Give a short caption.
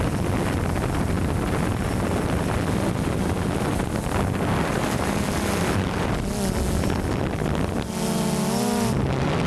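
Quadcopter drone's motors and propellers buzzing steadily, heard from the camera carried on the drone, with wind rushing over the microphone.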